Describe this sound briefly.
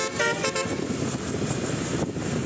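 A bus's basuri telolet horn, a multi-trumpet electric air horn, plays a quick tune of changing notes with several tones sounding together.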